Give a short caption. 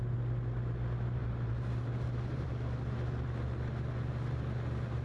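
Mid-1980s Toastmaster 4425 box fan starting up on medium speed.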